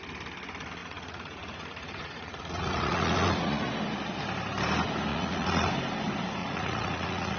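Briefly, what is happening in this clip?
Eicher 5660 tractor's diesel engine revving hard under load as the tractor, bogged in mud with a rotavator on the back, tries to drive itself out.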